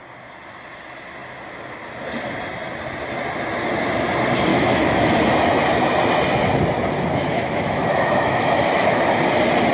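Network Rail test train hauled by Colas Rail Class 37 diesel locomotives passing close by, its English Electric engines running and its wheels rumbling on the rails. The sound builds as the leading locomotive comes near, jumps about one and a half seconds in, and stays loud as the coaches and the trailing locomotive go past.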